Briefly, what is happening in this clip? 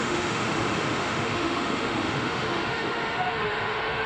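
Battered banana slices frying in hot oil in a stainless steel pan, a steady sizzle.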